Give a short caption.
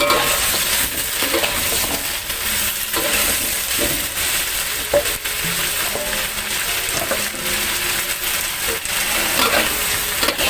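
Sliced green eggplant frying in hot oil in a metal wok with a steady sizzle, louder from the moment the slices go in. A metal spatula scrapes and knocks against the wok now and then as it is stirred.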